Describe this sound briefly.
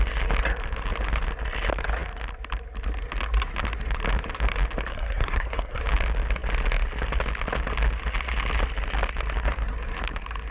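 Wind rumbling on the camera's microphone and a cyclocross bike rattling and clattering as it is ridden fast over bumpy grass, with many small knocks throughout.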